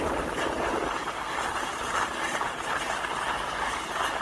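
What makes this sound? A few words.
train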